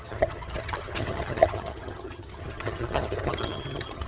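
Racing pigeons cooing, with two clear short calls in the first two seconds over a steady low rumble; a brief thin high tone sounds near the end.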